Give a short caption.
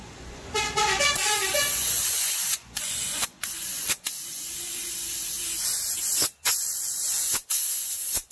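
Compressed air hissing in blasts from an air gun as it blows out a motorcycle fuel pump assembly.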